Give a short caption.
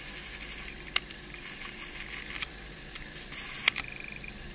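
Handling noise: a gold-plated leaf ornament being turned in the fingers, with scattered rustles, light scrapes and sharp clicks over a steady low hum.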